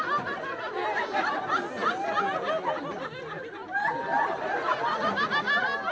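Comedy club audience laughing, many voices at once, easing off about three and a half seconds in and then picking up again.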